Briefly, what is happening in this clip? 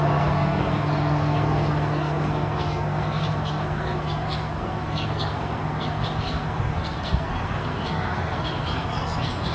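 Great egret nestlings giving short, rapidly repeated high calls.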